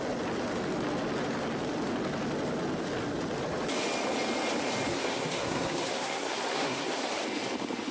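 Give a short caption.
Helicopter rotor and engine noise heard through a run of different crash clips, mostly a dense rushing roar of rotor wash.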